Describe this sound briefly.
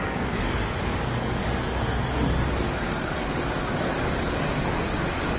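Steady city street noise: a constant rumble of traffic with no distinct events standing out.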